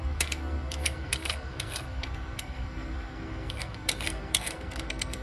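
Small, irregular metal clicks and ticks as the knurled calibration sleeve of a 3/8-inch click-type torque wrench is turned and unscrewed by hand from the handle barrel, over a steady low hum.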